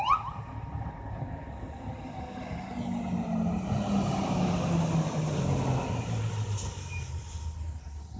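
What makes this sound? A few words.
fire engine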